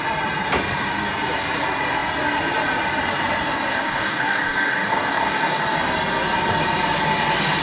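LMS Ivatt Class 2MT steam tank locomotive No. 41312 moving slowly past, with a steady hiss and a few held tones. There is a single sharp click about a second in.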